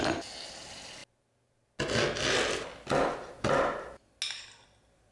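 Food-prep sounds: a silicone spatula scraping chocolate pieces from a bowl into a glass bowl, then, after a short pause, a chef's knife chopping nuts on a wooden cutting board in several crunchy strokes, the last a sharp knock.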